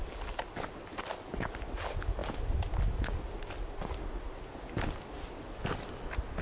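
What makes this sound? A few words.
footsteps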